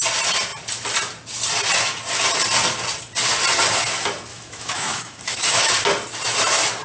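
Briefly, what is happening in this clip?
Roasted sunflower seeds being scooped off a foil-lined baking sheet and dropped into a plastic zip-top bag: irregular crinkling of the foil and bag with the dry seeds pattering and rattling.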